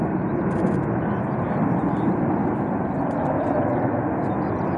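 A steady, unbroken roar of jet aircraft noise on an airfield.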